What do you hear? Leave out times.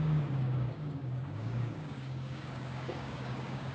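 Jeep Cherokee XJ engine running under load as the Jeep drives off-road.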